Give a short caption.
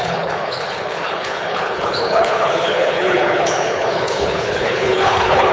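Basketball dribbling and bouncing on a hardwood court, irregular sharp knocks, over indistinct voices of players and spectators echoing in a large gym.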